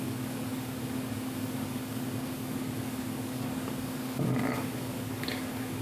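A steady low hum with faint background hiss. About four and a half seconds in there is a short voice-like sound, such as a hum or murmur.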